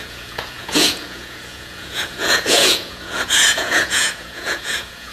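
A woman's ragged, noisy breathing: a string of short, sharp breaths and gasps at an irregular pace, starting about half a second in and dying away near the end. A low steady hum lies under it.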